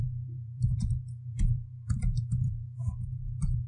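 Computer keyboard typing: a run of irregular, quick keystrokes over a steady low hum.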